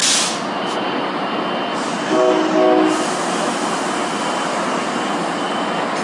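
A Tri-Rail commuter train at a station: a loud hiss at the start, then two short blasts of the train horn about two seconds in, over the steady running noise of the train.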